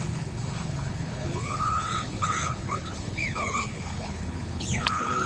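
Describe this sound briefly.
Baby monkey crying.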